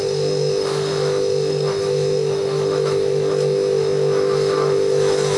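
Steady low electrical hum, with a few faint scratching strokes as a hand draws an arrow on the writing surface.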